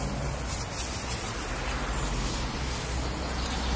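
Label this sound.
outdoor ambience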